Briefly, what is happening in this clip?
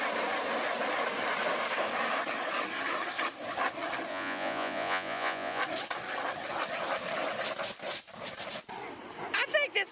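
A hard water jet spraying onto the vinyl liner of an above-ground pool, washing off green algae grime, over a steady machine-like hum.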